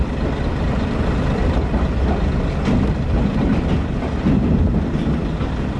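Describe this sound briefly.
Kashima Rinkai Railway 6000 series diesel railcar heard from inside the passenger cabin: steady diesel engine and wheel-on-rail running noise.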